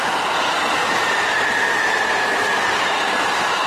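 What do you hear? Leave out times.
JR East E657 series limited-express train running past on the near track.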